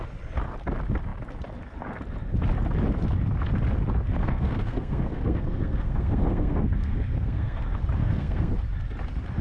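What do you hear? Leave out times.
Wind buffeting the microphone of a camera riding on a mountain bike at speed down a rocky dirt trail, mixed with the rumble of the tyres and frequent knocks and rattles of the bike over rough ground.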